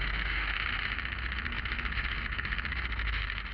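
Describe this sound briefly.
Several motorcycles running at low parade speed, their engines a steady low rumble under a rushing noise.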